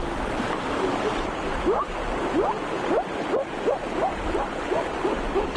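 Rushing water of a rocky stream spilling over a small cascade, a steady wash. From about two seconds in, a quick run of short rising chirps, about three a second, sounds over the water.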